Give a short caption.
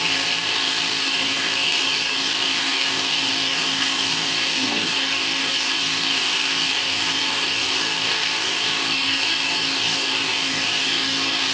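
Pressure washer running steadily at one unchanging pitch, with the hiss of its high-pressure water spray on paving stones.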